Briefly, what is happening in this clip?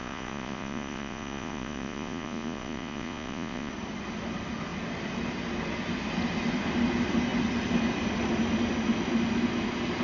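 ÖBB Railjet passenger train pulling out, its coaches' wheels rolling on the rails with a steady rumble that grows louder as the train gathers speed.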